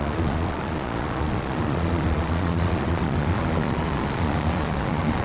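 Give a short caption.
Steady low rumble of city traffic.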